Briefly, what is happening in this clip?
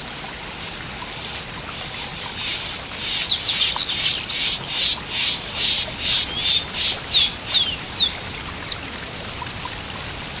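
Small wild birds calling.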